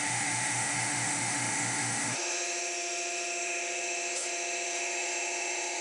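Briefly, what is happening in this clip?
Electric rotary-vane vacuum pump switched on and running steadily, with a fast, even pulsing hum, as it pulls vacuum on the pressure pot.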